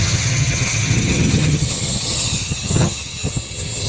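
A steady machine drone, a low hum under a hiss, with a few short knocks, the clearest about three seconds in.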